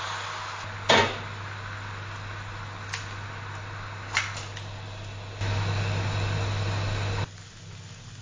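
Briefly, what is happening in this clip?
Metal wok spatula scraping and clattering against a wok as diced garlic and onion fry in sizzling oil.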